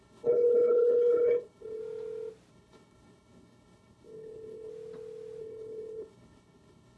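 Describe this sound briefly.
Outgoing phone call ringing through the Kove Commuter 2 Bluetooth speaker.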